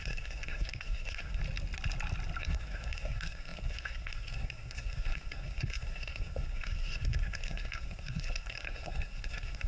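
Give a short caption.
Underwater water noise from a snorkel over a reef: a steady low rumble of moving water with many scattered faint clicks and crackles.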